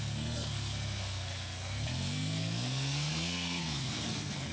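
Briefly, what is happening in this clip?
Lifted pickup truck's engine revving as the truck drives through a muddy water hole, with water and mud splashing around the tyres.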